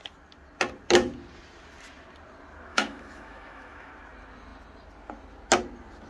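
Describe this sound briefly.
Staplers firing staples into a small wood block.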